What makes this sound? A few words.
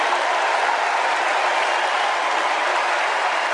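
applause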